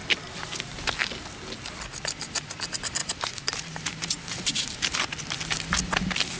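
Hand tools working stone and packed soil: a quick series of clicks, taps and scrapes, thickest in the middle, with a shovel scraping through loose dirt near the end.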